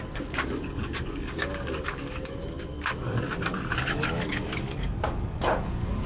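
Long-handled hand shears cutting a thin, mirror-polished metal sheet: irregular sharp snips and clicks as the blades bite, roughly one a second.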